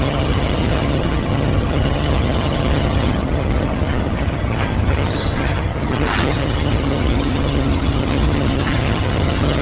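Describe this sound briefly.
The front-mounted NQ160N4 engine of a Yangzijiang WG6100NQC4 city bus running steadily while the bus drives, heard inside the cabin.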